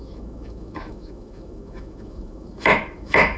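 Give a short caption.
Kitchen knife slicing white button mushrooms on a wooden cutting board.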